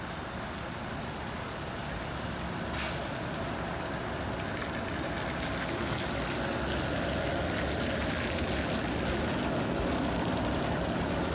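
Bombardier Flexity Outlook streetcar approaching and rolling past on wet rails, its rumble building steadily louder, with a thin high electric whine coming in as it draws near. A single sharp click sounds about two and a half seconds in.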